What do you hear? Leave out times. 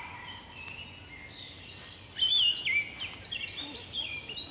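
Forest songbirds chirping and singing in a busy chorus of short, high notes and trills.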